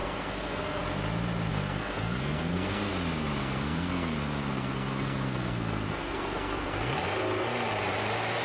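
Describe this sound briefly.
Off-road 4x4's engine revving hard, its pitch rising and falling several times.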